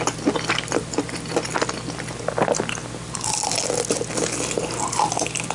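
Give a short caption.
Close-miked eating: steady chewing and mouth clicks, with crunchy bites into fried chicken wing drumettes.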